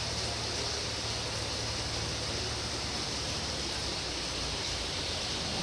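Steady rain noise with a low rumble underneath, and a short pitched sound near the end.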